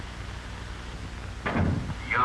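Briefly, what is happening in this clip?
Speech: a man talking in short phrases with brief pauses, over a steady low hum.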